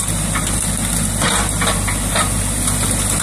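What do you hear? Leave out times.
Diesel engine of a New Holland Kobelco E50.2C mini crawler excavator running steadily, over the constant rush of water pouring through a breached beaver dam.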